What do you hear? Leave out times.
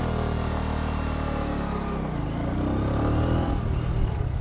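Keeway Superlight 125 motorcycle engine revving up and easing off several times as the bike pulls away and changes speed, with wind noise over the microphone.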